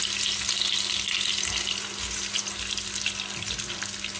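Breaded aubergines frying in hot vegetable oil in a pan: a steady sizzle with dense fine crackling, busiest in the first couple of seconds and then thinning out.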